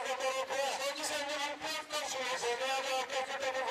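A man speaking into a handheld microphone, his voice loud and continuous, cutting out briefly at the very end.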